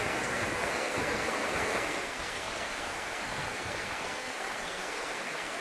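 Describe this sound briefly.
Mountain trout stream flowing steadily.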